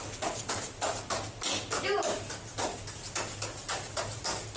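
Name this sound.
footsteps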